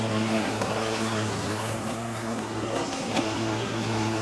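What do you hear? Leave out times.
Milwaukee M18 FUEL 21-inch battery-powered mower's motor running under cutting load.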